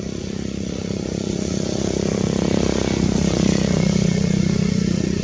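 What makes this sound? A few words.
vehicle engine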